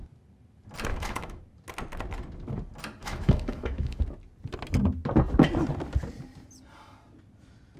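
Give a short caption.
Irregular thuds and knocks in a small room, mixed with noisier handling sounds, as objects or doors are moved about.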